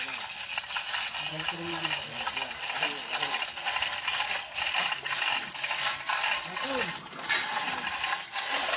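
Manual chain hoist (chain block) being worked by its hand chain, with a large bronze propeller hanging from it: a continuous rapid clatter of chain links and ratchet clicks that starts abruptly.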